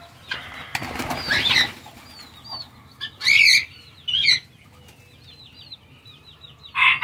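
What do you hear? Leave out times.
Collared doves' wings flapping in short bursts as they take off and land among the aviary perches, with a few loud chicken calls.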